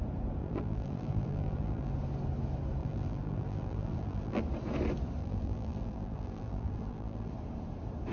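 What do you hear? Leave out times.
Pickup truck driving on a wet road, heard from inside the cab: the engine hums low and steady with a few shifts in pitch, over tyre and road noise.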